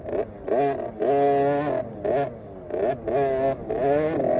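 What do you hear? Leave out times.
KTM SX50's 50cc two-stroke single-cylinder engine revving hard on board the minibike, its pitch rising and falling with the throttle.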